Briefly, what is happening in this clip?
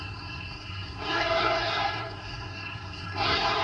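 Air horn of a Canadian Pacific GE ES44AC diesel freight locomotive sounding five blasts as the train approaches.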